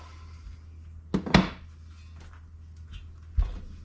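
A cast-aluminium intake manifold being handled and turned over on a workbench: a scrape at the start, a couple of sharp knocks about one and a half seconds in, and a dull thump near the end.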